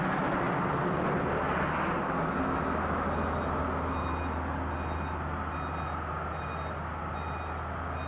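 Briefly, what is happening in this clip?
Diesel engine of a Pindad excavator running steadily at idle.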